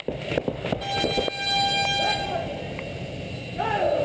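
A few sharp knocks and handling bumps on the camera, then one long horn blast lasting about a second and a half. Voices are heard around it.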